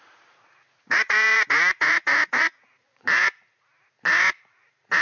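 Loud, close mallard-style quacking: one long quack about half a second in, a quick descending run of four shorter quacks, then three single quacks about a second apart.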